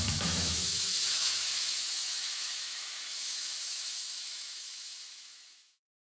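Plasma cutter hissing steadily as it cuts old weld off a steel armour hull plate, fading out to silence about six seconds in.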